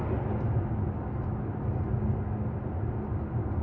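Steady low rumble of a running vehicle, with a faint constant hum.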